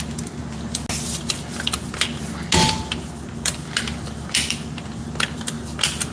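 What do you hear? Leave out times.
Small metal parts and hand tools clinking and clattering while being handled on a workbench.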